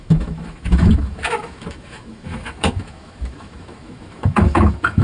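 Wooden cabin door on a sailboat being unlatched and opened: a few latch clicks and knocks, with a louder cluster of knocks near the end.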